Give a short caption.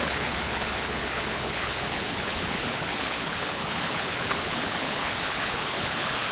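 Steady rushing hiss of water spraying from a pond fountain.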